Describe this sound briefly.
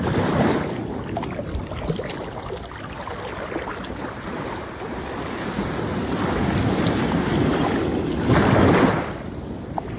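Ocean surf breaking and washing up the beach.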